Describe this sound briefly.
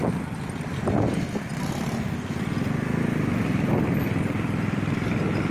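Small engine of the moving vehicle carrying the camera, running steadily along a city street.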